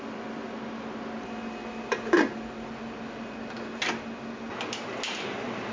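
Stainless pressure cooker lid clanking onto the pot and being locked in place, the loudest clank about two seconds in. Near the end the gas burner clicks and lights, followed by a steady hiss of flame over a steady background hum.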